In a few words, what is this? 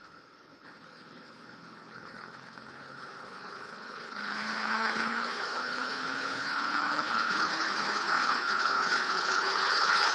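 car engine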